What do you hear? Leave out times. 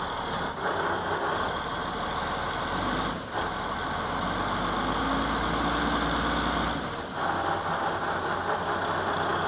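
Diesel engine of a three-axle Liebherr mobile crane running steadily while the crane sits bogged down in deep mud.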